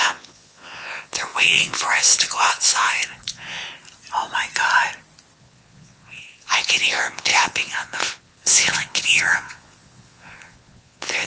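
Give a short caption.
Hushed, whispered speech in several bursts with short quiet gaps between them.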